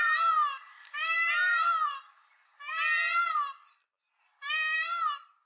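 Indian peafowl (peacock) calling: four loud, drawn-out cries of about a second each in quick succession, each wavering in pitch.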